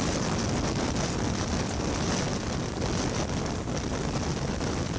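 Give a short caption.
Loud, steady wind buffeting on the microphone of a camera riding on a moving motorcycle, with road and vehicle noise beneath it.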